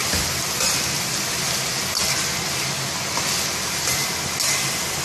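Vegetables frying in a stainless steel kadai while a perforated steel spatula stirs and scrapes them, with a few sharp clinks of the spatula against the pan, the loudest about two seconds in and again about four and a half seconds in. A steady low hum runs underneath.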